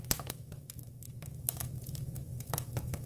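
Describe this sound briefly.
Hinoki cypress wood burning in a fire, crackling with irregular sharp pops and snaps, which come thicker and more hissing for a couple of stretches.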